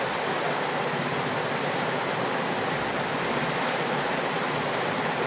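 Steady, unbroken rushing noise that holds the same level throughout.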